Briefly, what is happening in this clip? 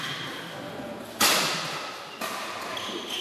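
Badminton doubles rally.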